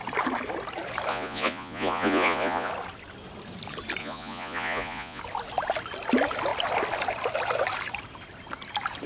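Kayak paddle strokes: water swishing, splashing and dripping off the blade in two long bouts, with a few sharp knocks, the loudest about a second in.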